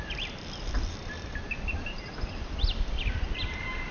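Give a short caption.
Water sloshing against a small boat's hull over a low rumble.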